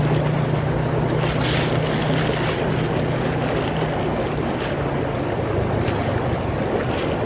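Steady rushing of a flowing river, with a low steady hum beneath it. Nylon tent fabric and a sleeping bag rustle briefly now and then as they are handled.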